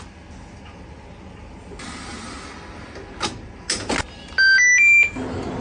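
Fish grill drawer of a Hitachi IH cooktop pushed shut with a couple of sharp knocks, then the control panel beeps in a quick run of tones stepping up in pitch as the grill is switched on, followed by a steady low hum.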